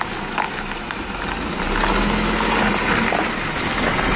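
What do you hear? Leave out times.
Tata Nexon SUV driving slowly over a rough, stony dirt track, its engine and tyre noise growing louder as it approaches, with scattered sharp clicks.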